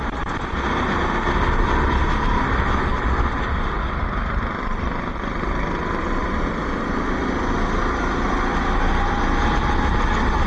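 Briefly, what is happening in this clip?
Go-kart engine running at racing speed, its pitch rising and falling in long sweeps as the throttle is opened on the straights and eased for the corners, with a constant low rumble underneath.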